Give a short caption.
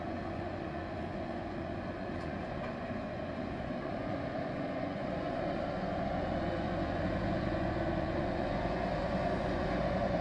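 Heavy-haul truck engine running steadily under load, a low steady hum that grows gradually louder as the rig draws nearer.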